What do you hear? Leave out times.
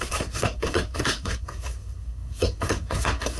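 Tarot cards handled and shuffled by hand.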